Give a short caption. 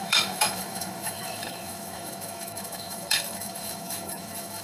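A metal spoon stirring mashed potato in a cut-glass bowl.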